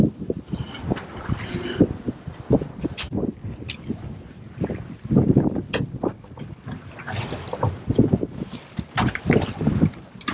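Choppy water slapping and splashing against a small boat's hull in irregular thumps, with wind buffeting the microphone.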